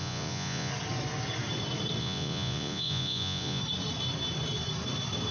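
Street traffic, with motorcycle and car engines running as they pass, making a steady low rumble. A thin, steady high tone joins in about one and a half seconds in.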